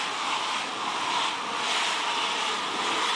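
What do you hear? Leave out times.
Steam locomotive working hard as it approaches and passes close by.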